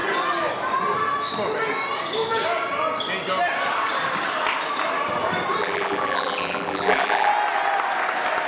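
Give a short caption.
Basketball dribbled on a hardwood gym floor, its bounces knocking amid the chatter of a crowd in a large, echoing gym.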